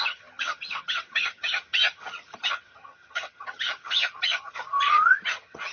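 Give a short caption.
Chukar partridges calling.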